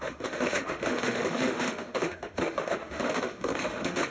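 Plastic Mega Bloks rattling and clattering as a toddler rummages through them in the storage bin of a ride-on toy: a dense, continuous run of small knocks.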